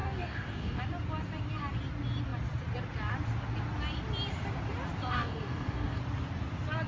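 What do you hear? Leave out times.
A woman talking over a steady low rumble of city traffic.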